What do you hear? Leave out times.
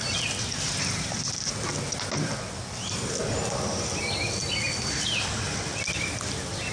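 Birds chirping over and over in short rising chirps against a steady outdoor background hum.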